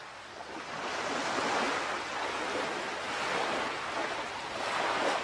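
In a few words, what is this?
rushing noise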